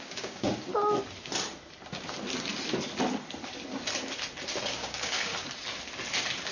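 Gift wrapping paper rustling and tearing in short, irregular bursts as a present is unwrapped, with a brief child's vocal sound about a second in.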